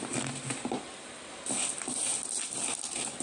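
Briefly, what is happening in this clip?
Broken slate-pencil pieces crackling and crunching as they are pressed and crushed in a bowl: dense runs of sharp little cracks with gritty scraping between them, broken by a few short pauses.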